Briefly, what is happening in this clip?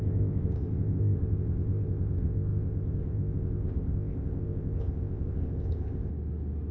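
Steady low rumble of an Airbus A320-200 cabin in cruise, the engine and airflow noise heard from an economy seat.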